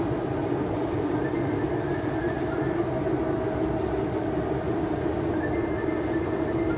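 Steady hum of a 100-ton hydraulic press brake's pump and motor running, with a faint high whine that comes and goes.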